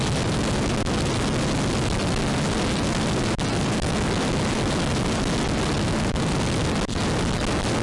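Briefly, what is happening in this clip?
Loud, steady wind roar on the microphone over a Yamaha R3's 321 cc parallel-twin engine cruising in sixth gear at highway speed.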